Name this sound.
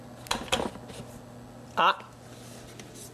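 clicks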